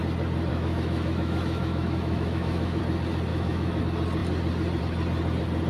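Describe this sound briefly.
A small boat's engine running at a steady speed while the boat is under way: a constant low drone that holds one pitch throughout.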